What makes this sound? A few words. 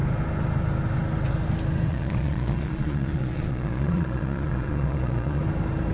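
vehicle engine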